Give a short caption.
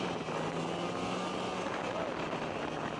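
Snowmobile engine running under way, heard from the rider's seat.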